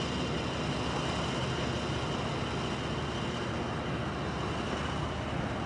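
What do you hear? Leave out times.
Steady outdoor background noise, an even hiss with a faint steady high whine running through it and a few light clicks.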